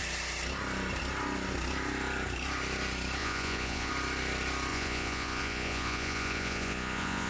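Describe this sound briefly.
Mechpro 7hp petrol pressure washer running steadily, its engine and pump under load, with the high-pressure spray hissing from the lance onto asphalt.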